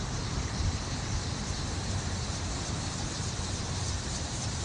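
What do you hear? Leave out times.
Steady outdoor background noise with a constant high hiss, and gusts of wind buffeting the microphone now and then.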